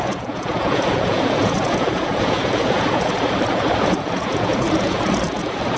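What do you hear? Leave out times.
Wind rushing over an action camera's microphone on a track bike moving at about 28 mph, together with tyre noise on the concrete track, a steady rush with two brief dips.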